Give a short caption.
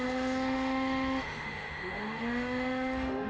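A chick peeping inside a pipped egg.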